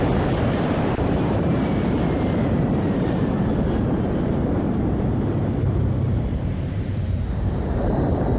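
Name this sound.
jet engine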